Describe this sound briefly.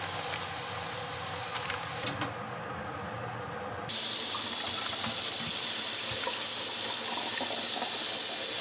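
Kitchen tap water running into the sink over blanched spinach in a stainless-steel mesh colander, rinsing it cool.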